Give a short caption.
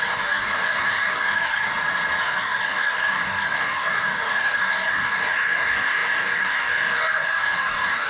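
HO-scale ALCO RS-1 model diesel's DCC sound decoder playing a steady engine idle through its small speaker, with a thin, high, constant whine.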